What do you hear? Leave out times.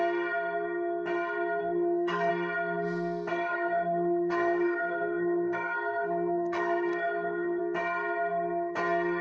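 The large bell (bell 1, tuned to f') of a church tower, swinging alone and struck by its clapper in a steady, even rhythm.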